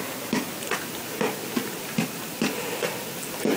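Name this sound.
finger tapping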